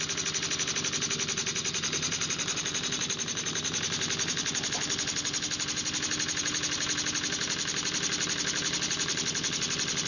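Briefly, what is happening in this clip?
Small two-cylinder model steam engine, still unfinished, running fast on its one working cylinder on a first trial run: a steady hiss with a rapid, even beat that starts suddenly and keeps up throughout.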